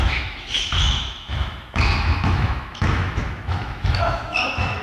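Basketball being dribbled on a court floor, bouncing about twice a second, with a few short high squeaks of sneakers on the floor.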